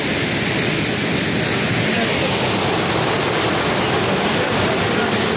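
Steady rush of falling water from the Arvalem waterfall, getting slightly louder toward the end.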